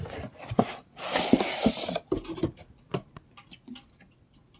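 Hands rummaging in a cardboard shipping box, pulling an item out: packaging rustling and scraping against cardboard with scattered knocks. A denser rustle comes about a second in, then only a few light ticks.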